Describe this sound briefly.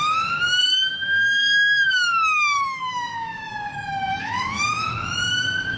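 UK police car siren on a slow wail.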